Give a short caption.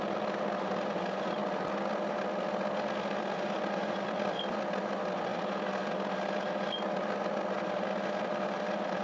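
A 1K62 metal lathe running steadily with a shaft spinning between centres, giving an even gearbox hum with a few faint ticks. It is rough-turning the shaft's weld-built-up bearing seats.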